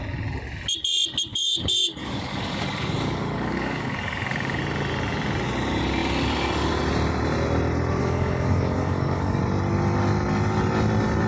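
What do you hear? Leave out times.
Yamaha R15M's 155 cc single-cylinder engine pulling under acceleration, its note climbing steadily, with wind rushing over the microphone.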